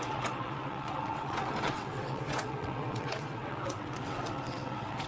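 Paper pages of a picture book being turned and handled: scattered small clicks and crinkles over a steady low hum.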